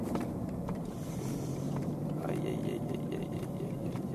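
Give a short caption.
Peugeot 206 RC's 2.0-litre four-cylinder engine running steadily on the move, heard from inside the cabin along with tyre and road noise.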